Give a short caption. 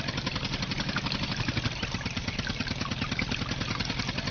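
Small motor-driven miniature water pump running steadily, with the water jet from its hose splashing into a filled trough.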